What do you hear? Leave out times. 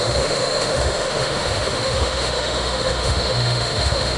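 Coal-fired gauge 1 live-steam model locomotive running past with its train of wagons: a steady, even running noise with a low rumble.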